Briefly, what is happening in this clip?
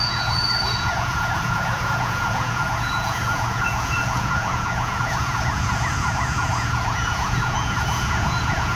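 Fire engine at a lorry fire: a steady high siren tone with fast repeating sweeps around it sounds over the low drone of a running engine.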